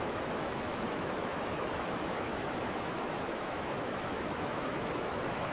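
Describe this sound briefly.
Steady rushing noise of fast floodwater.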